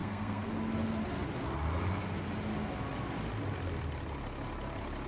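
Schlüter 1250 Super tractor engine running steadily, heard close up, freshly rebuilt with new pistons and liners.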